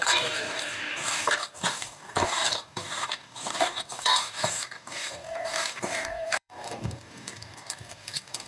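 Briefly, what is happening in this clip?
Pieces of rohu fish being mixed by hand in a stainless steel bowl, with salt and spice rubbed in: irregular clicks, knocks and scrapes of fish and fingers against the metal.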